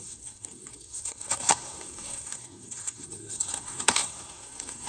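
Wet chunks of white sand crushed and crumbled by hand in a basin of water, with a gritty crunching and a sharp crunch about one and a half seconds in and another about four seconds in.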